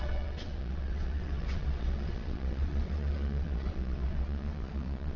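YTO tractor's diesel engine idling with a steady low rumble while the gear levers are moved. Two light clicks come at about one and a half and three and a half seconds in.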